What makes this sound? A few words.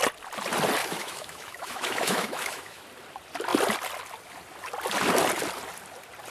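water lapping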